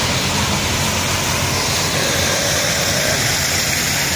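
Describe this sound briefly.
Road traffic: a steady wash of cars and trucks passing on the street, with engine hum that swells now and then.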